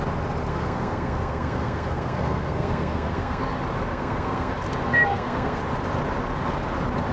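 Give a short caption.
Steady road and engine noise heard inside the cabin of a moving vehicle.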